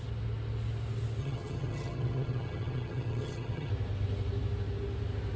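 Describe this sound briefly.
South Shore Freight diesel locomotives running past with a steady low engine rumble that grows louder as they come alongside, heard from inside a car.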